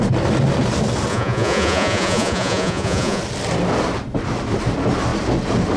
hagen, replacement train - train stops
07.01.2009 22:57 train stops, heavy noise at the elastic connection between the two wagons.
Deutschland, 7 January 2009, ~23:00